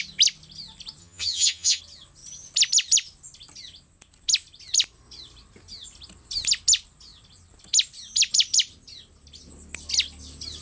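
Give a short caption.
Bar-winged prinia (ciblek) calling: sharp, high chirps repeated in quick runs.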